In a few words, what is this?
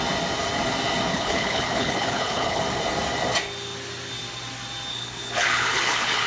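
hand dryer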